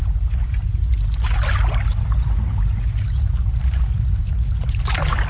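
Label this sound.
water lapping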